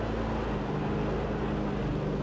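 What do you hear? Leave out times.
Jet boat engine running at speed, revving up and down, with water rushing past the hull. The sound breaks off for an instant a few times.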